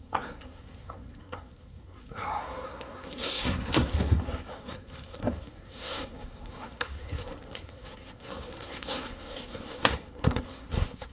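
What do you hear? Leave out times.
Irregular rustling and scraping of someone shifting and handling things under a truck as he reaches up to hand-tighten a large spin-on diesel oil filter.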